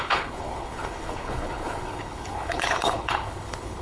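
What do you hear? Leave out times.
Pieces of scrap steel clinking as they are picked up and handled.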